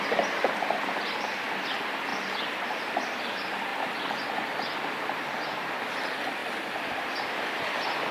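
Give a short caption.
Bicycle ride in city traffic.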